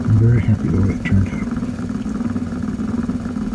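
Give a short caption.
Victor VV-V three-spring phonograph motor running: a really quiet, steady whir from the spinning governor and worm-gear drive. It has been freshly greased and oiled and has a new spring, and runs quietly for a motor whose double-cut spindle and governor shafts tend to be noisy.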